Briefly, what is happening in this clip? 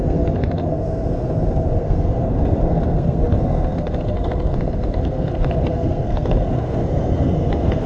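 Steady rumbling wind and road noise on a bicycle handlebar camera's microphone while riding, with faint ticks and rattles now and then.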